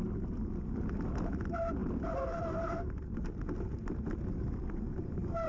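Mountain bike descending a rough downhill trail at speed: wind rumbling on the microphone, with rattling knocks as the bike runs over the ground. A steady pitched whine comes and goes, dropping out for about a second early on and again for a few seconds after the middle.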